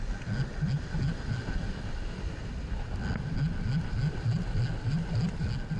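Conventional revolving-spool fishing reel being cranked hard, its gears whirring in a quick rhythm of about three turns a second as line is wound in against a hooked fish. There is one sharp click a little over three seconds in.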